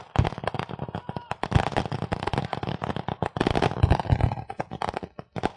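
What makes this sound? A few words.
firecrackers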